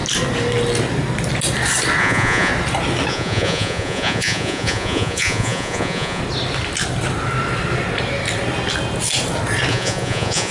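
Crisp crunches of raw apple slices being bitten and chewed, about eight sharp crunches spaced irregularly.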